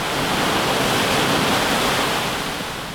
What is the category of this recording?
Soundscapes > Nature